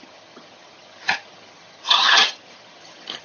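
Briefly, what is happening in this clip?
Metal tweezers clicking and tapping against a small surface-mount circuit board while resistors are placed and soldered, with a few short scrapes.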